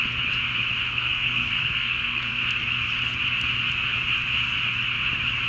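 A dense, steady chorus of calling frogs, high and even with no breaks, over a faint low hum.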